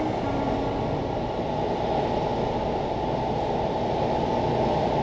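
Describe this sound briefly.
Steady road and engine noise of a car driving, a continuous low rumble.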